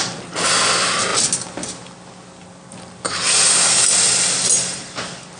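A person breathing out smoke in two long breathy exhales, each about a second and a half, close to the microphone.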